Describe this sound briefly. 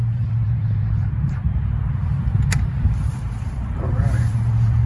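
Wind buffeting the microphone outdoors, heard as a steady low rumble.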